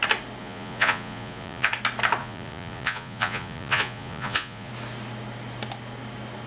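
Keystrokes on an Amiga computer keyboard, typed in quick clusters of clicks while an IP address is entered, stopping about five and a half seconds in. A steady low hum runs underneath.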